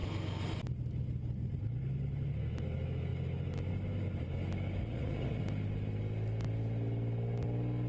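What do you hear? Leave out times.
1999 GMC Sierra's 4.3L V6 running through Flowmaster Outlaw mufflers while the truck is driven, with tyre and road noise underneath.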